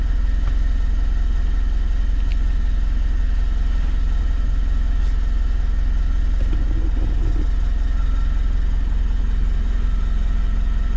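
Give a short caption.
Car engine idling steadily, heard from inside the cabin as a constant low hum.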